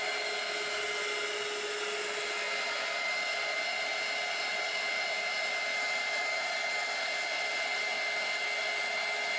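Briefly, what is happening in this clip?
Small handheld craft heat tool (embossing heat gun) blowing hot air to dry wet marker ink on a canvas: a steady fan whir with a constant high whine.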